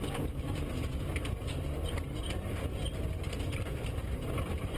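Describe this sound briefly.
Mitsubishi Lancer Evolution IV rally car's turbocharged 2.0-litre four-cylinder engine running hard, heard inside the cabin, with gravel and stones rattling against the underside as it drives flat out on a loose gravel stage.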